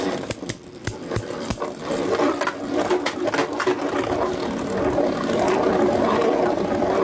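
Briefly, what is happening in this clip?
Two Beyblade Burst spinning tops, one of them Bushin Ashura, whirring and scraping across a plastic stadium floor.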